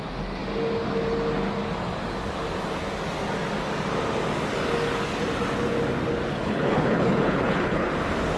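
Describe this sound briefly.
Jet engine noise from Airbus A330 airliners landing and taking off: a steady rushing with low engine hums that swell and fade, loudest a few times as aircraft pass.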